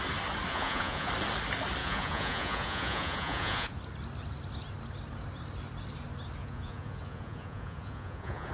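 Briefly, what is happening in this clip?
Shallow stream of water running over rocks.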